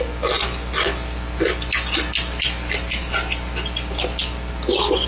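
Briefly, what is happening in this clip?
Eating sounds.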